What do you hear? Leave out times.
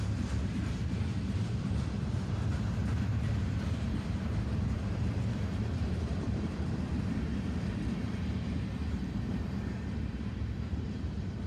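Cars of a manifest freight train rolling past at close range: a loud, steady low rumble of steel wheels on the rails.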